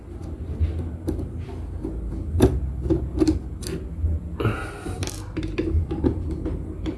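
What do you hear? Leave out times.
Metal parts of a Yamato sewing machine being handled around the needle plate and feed dog: scattered sharp clicks and light taps.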